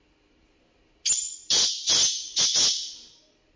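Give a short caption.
Black francolin calling.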